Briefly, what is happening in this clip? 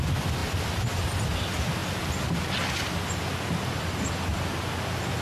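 Steady outdoor background hiss with a few dull low thumps.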